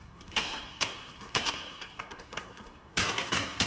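Aluminium loading ramp clanking as it is handled and set down on the pavement: a few separate metallic knocks, then a louder quick run of clanks near the end.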